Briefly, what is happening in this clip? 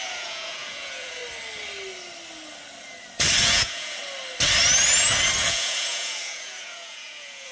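Small Tesla turbine driven by about ten short blasts of steam through a solenoid valve. Each blast is a loud hiss while the rotor's whine climbs sharply in pitch, and between blasts the whine slides down as the rotor coasts.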